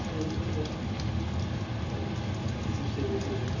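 Hot oil sizzling and crackling steadily around two slices of bread shallow-frying in a pan.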